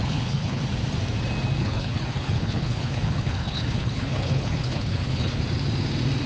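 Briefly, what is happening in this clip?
Street traffic with motorcycle and tricycle engines running steadily.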